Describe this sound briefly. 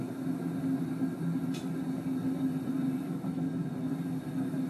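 Gas burner firing a homemade furnace built from an old gas cylinder.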